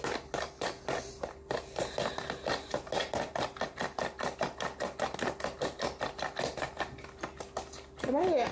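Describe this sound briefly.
Fork beating eggs in a plastic container: rapid, even ticks of the fork against the container's sides.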